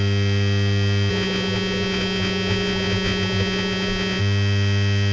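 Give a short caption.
Danfoss Maneurop MTZ100 compressor motor switched on straight from the mains with its Klixon overload bypassed: it comes on suddenly with a loud, steady electrical hum and does not start turning, the locked motor drawing around 38 amps.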